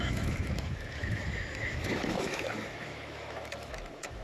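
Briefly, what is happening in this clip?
Small fishing boat on the water: a steady low rumble and hiss with several light clicks and knocks.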